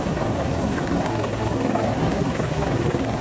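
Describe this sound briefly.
Helicopter running steadily, a loud continuous drone.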